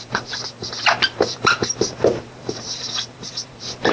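Dry-erase marker writing on a whiteboard: a run of short scratchy strokes, with a few louder, sharper ones between about one and two and a half seconds in, over a faint steady room hum.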